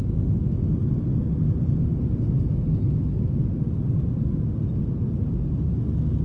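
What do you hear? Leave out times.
Cabin noise of a Boeing 737-900ER during its takeoff roll and climb-out: the two CFM56-7B27E turbofans at takeoff thrust, heard as a loud, steady, heavy low rumble with a faint steady whine above it.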